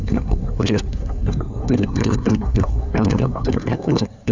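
Irregular sharp clicks and knocks, a few a second, over a low steady rumble.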